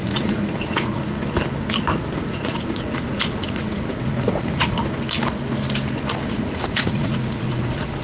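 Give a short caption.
Close-miked chewing and biting as two people eat chicken burgers, with many irregular wet mouth clicks and smacks. A faint steady low hum runs underneath.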